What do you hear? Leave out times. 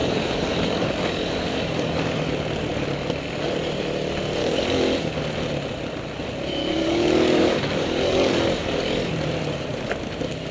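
Dirt bike engine running along at low speed, a steady low note with about five louder surges as the throttle is opened and closed again.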